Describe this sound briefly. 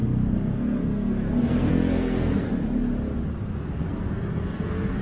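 City street traffic: a steady low rumble of car engines and tyres.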